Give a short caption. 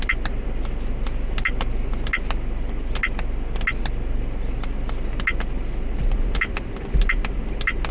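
Toguard CE66 dash cam's button beeps: a short, high beep with each press as its menus are scrolled, a few dozen in all at irregular intervals, over a steady low hum.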